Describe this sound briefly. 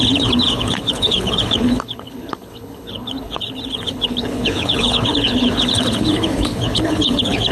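A brood of domestic chicken chicks peeping nonstop, many high chirps overlapping.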